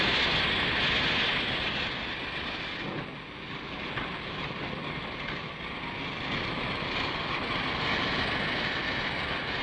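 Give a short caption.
Burlington Route steam locomotive 5626 heard at close range: a steady hiss of steam over the noise of its running gear.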